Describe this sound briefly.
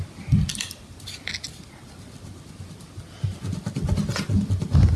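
A pen drawing on paper: a series of short strokes and taps.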